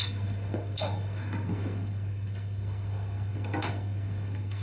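A few light clicks and knocks as small plastic paint jars and a paintbrush are handled on a tabletop, the sharpest about a second in and another near four seconds in, over a steady low hum.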